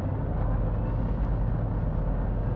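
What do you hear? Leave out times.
City bus heard from inside.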